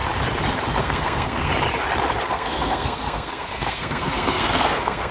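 Wind buffeting the microphone and skis sliding over snow during a downhill ski run, as a steady rushing noise.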